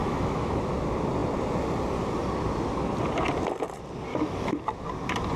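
Steady rushing of wind and surf on the microphone. In the second half it briefly drops away twice, and a few light clicks and knocks come through as the fish is set down on the lava rock.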